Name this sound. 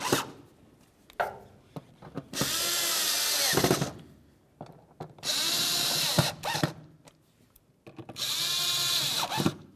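cordless drill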